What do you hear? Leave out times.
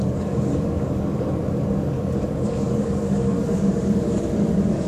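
Steady mechanical hum of an air conditioner's outdoor unit, with a few faint clicks over it.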